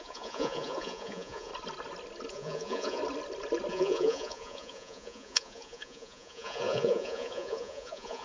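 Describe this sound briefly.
Underwater scuba breathing.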